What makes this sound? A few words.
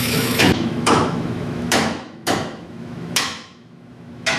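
hammer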